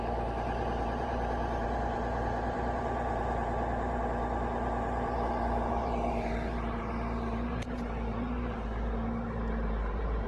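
Case IH 9390 four-wheel-drive tractor's diesel engine running loudly and steadily close by, with a single sharp click about eight seconds in.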